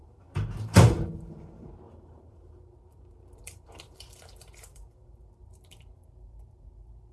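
A single heavy knock of something set down hard on a kitchen counter, with a short ringing tail and a softer thud just before it. Then light clicks and rustling as the lid is worked off a small container.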